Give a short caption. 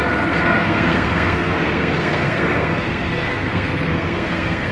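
BNSF freight train passing close, its lead locomotive's multi-note horn sounding long.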